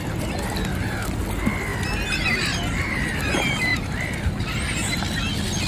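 A flock of gulls calling over and over in short, squealing cries that overlap one another, above a steady low rumble.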